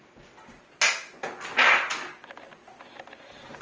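A door being opened: a sharp click about a second in, then a second louder sound a moment later, followed by a few faint knocks.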